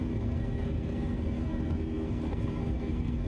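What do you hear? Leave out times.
Boeing 737-800's CFM56-7B turbofan engines heard from inside the cabin, spooling up for take-off.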